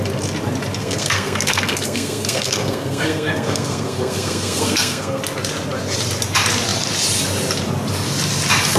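Murmur of background voices in a large hall, with the clicks and scraping of wooden carrom coins being swept together and stacked on the board. The sharpest clicks come at about a second in, midway and near the end.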